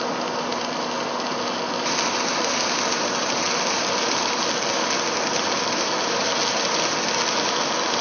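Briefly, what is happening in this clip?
Stick (MMA) welding arc burning a 2.5 mm Böhler Fox CN 23/12-A (309L rutile-coated chrome-nickel) electrode at about 80 amps, running steadily. It is a continuous, even sizzle whose brightness steps up and down a few times.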